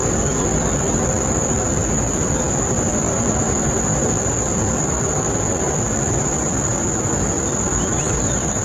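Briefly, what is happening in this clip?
Steady high-pitched drone of insects, unbroken throughout, over a low outdoor hiss.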